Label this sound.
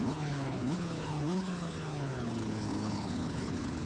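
motocross bike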